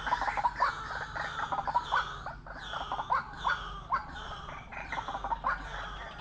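White-breasted waterhen calling: a continuous run of rapid repeated call notes, several a second, with no break.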